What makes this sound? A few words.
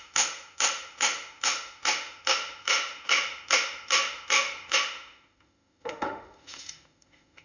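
hammer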